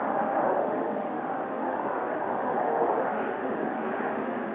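Steady jet noise from an Embraer 175 airliner's turbofan engines as it climbs out after takeoff, easing slightly toward the end.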